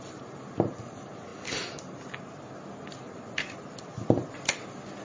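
A few faint, scattered clicks and knocks with a brief soft rustle, like small handling noises at a desk, over quiet room tone.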